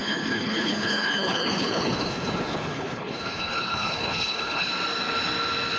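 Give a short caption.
Jet engines of a Northrop Grumman B-2 Spirit, its four F118 turbofans. A high whine of several tones falls in pitch and swells as the bomber passes. After a cut, a steady high jet whine holds.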